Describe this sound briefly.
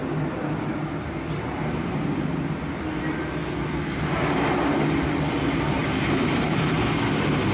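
Boeing 737 airliner on final approach.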